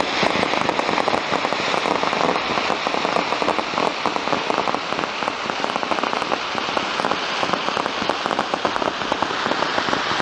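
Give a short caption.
Aerial fireworks display.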